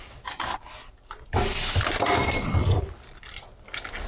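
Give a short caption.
Tableware being handled on a wooden table: light rustles and knocks.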